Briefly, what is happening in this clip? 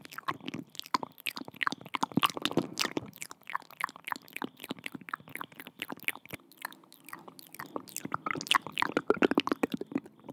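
Close-miked ASMR mouth sounds: rapid clicking and smacking of lips and tongue right at the microphone.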